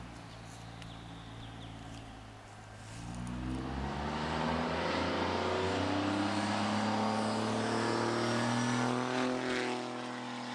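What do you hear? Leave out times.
A 6.7 L Cummins inline-six turbodiesel in a lifted Dodge Ram pickup, with an upgraded turbo and a 5-inch exhaust, driving past loud.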